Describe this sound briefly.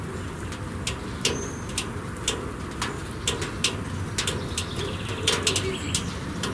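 Birds calling outdoors: scattered short high chirps and sharp ticks.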